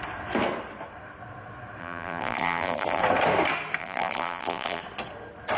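Steel spanners clinking and clattering as a hand rummages through a blue metal toolbox. There is a single clank about half a second in as the lid opens, then a run of sharp clinks from about two and a half seconds on.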